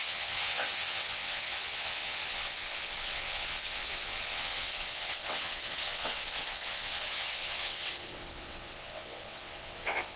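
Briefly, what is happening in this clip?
Oil sizzling in a metal pan as spice pastes and ground spices fry and are stirred, with a few sharp knocks of the spoon against the pan.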